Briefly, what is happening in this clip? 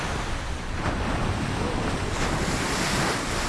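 Surf breaking and washing up the beach, with wind buffeting the microphone.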